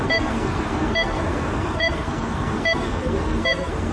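Patient monitor beeping in time with the heartbeat: five short, evenly spaced beeps a little under a second apart, about 70 a minute.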